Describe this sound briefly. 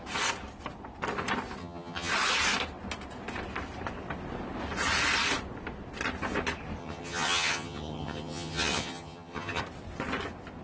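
A sheet of paper being sliced by a sharp high-carbon steel knife blade.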